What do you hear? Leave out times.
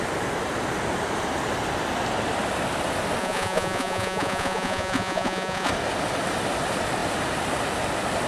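Fast-moving floodwater of a swollen creek rushing steadily.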